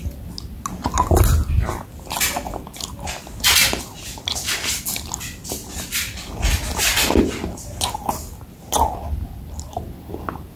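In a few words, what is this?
chewing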